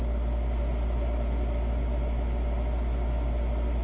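A steady low mechanical hum that runs on unchanged, with a faint even whir above it.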